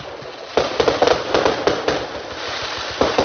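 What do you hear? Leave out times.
Fireworks display: aerial shells bursting in rapid volleys of bangs and crackling, with a few short lulls between volleys.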